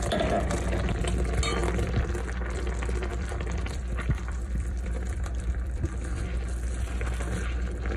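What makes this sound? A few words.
frying food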